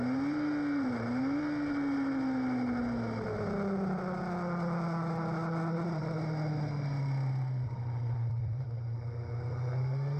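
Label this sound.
motorcycle engine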